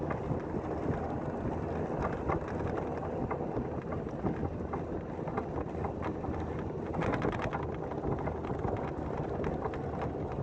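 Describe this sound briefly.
Golf cart driving on a snow-covered road: a steady running noise from the cart and its tyres, with wind on the microphone.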